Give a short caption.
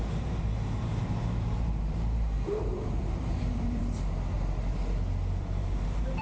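Engine of a JAC truck running steadily, heard from inside the cab as it drives slowly through city traffic, with a low drone that shifts in level now and then. Passing street traffic and motorcycles add brief louder moments.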